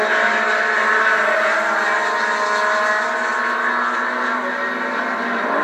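Several H Production race cars' small engines running hard at steady high revs as the pack goes by. Re-recorded from a TV speaker, so the sound is thin with no bass.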